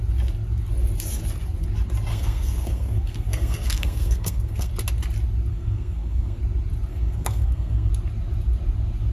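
Yellow-headed water monitor eating quail eggs: scattered soft crackles and clicks of shell and chewing for the first five seconds or so, then one sharper click near the end, over a steady low hum.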